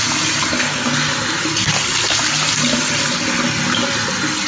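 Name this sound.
tap water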